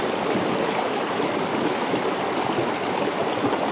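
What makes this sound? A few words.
waterfall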